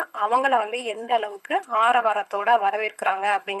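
Speech only: one voice narrating steadily, with no other sound heard.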